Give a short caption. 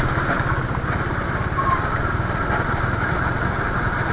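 Small motorcycle engine running steadily at low road speed, with a few light knocks from the bike jolting over the rough track.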